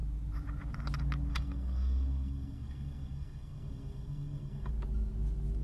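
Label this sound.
metal plates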